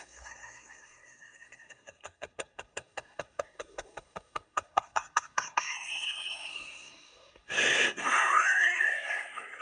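A run of quick sharp clicks that speed up over several seconds, then, about seven seconds in, a sudden loud outburst of a person's voice.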